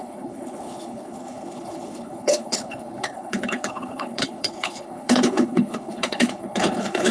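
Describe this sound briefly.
Aluminium pressure cooker being handled: sharp metal clicks and knocks.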